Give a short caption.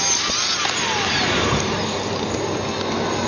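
DeWalt sliding miter saw cutting 2x4 lumber, heard faintly.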